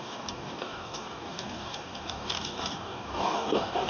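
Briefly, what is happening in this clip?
A clear plastic bag of small coloured beads crinkling as it is handled, with faint clicks.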